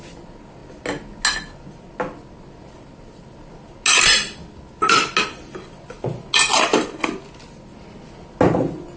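Glass jar of sesame oil being handled, capped with its metal lid and set down on a table: a series of sharp glass and metal clinks and knocks, the loudest bunched in the middle.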